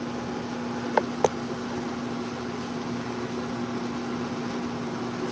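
Steady mechanical hum of a kitchen appliance with one constant low tone; two light clicks close together just over a second in.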